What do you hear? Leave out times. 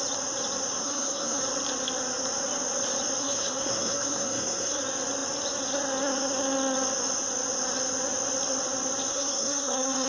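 Many bees buzzing steadily as they work the blossoms of a pitanga tree, with a loud buzz now and then as individual bees fly close, over a constant high-pitched whine.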